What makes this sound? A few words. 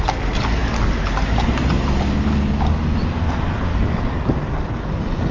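horse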